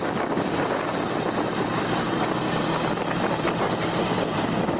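Radial engine of a single-engine WWII propeller fighter running steadily at taxi power as the plane rolls past along the taxiway.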